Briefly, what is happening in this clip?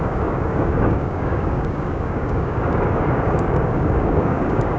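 Basaltic lava fountaining from the Fagradalsfjall eruption vent.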